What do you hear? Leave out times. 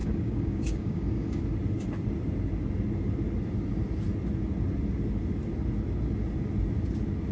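Cabin noise inside a Boeing 737-800 taxiing after landing: a steady low rumble from its CFM56 turbofans at taxi power and the wheels rolling, with a faint steady whine and a few small clicks.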